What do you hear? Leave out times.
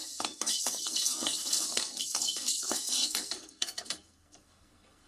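A metal spoon stirring and scraping black peppercorns around a dry metal kadai as they roast without oil.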